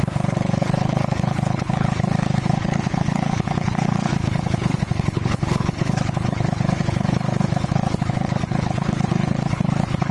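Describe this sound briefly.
Motorcycle engine running as it rides a dirt track, its pitch rising and dropping back several times as the throttle changes.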